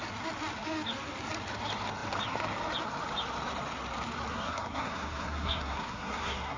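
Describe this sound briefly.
Toy dump truck's plastic wheels rolling and grinding over gravel and dirt, with short, high bird chirps repeating throughout.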